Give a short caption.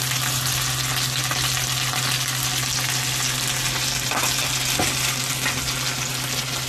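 Mackerel frying in hot oil in a pan: a steady sizzle full of quick crackles and pops, over a low steady hum.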